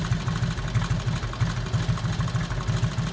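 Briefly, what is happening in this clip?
Motorcycle engine idling steadily with a fast, even beat.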